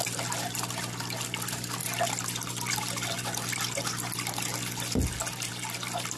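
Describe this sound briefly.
Water trickling steadily in a reptile tank over a low steady hum. Three sharp thumps break in.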